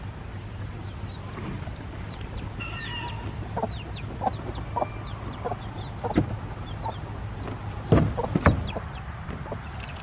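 Young chicks peeping in a string of short falling chirps, with a few knocks from the wooden pen lid and a plastic feeder being handled near the end.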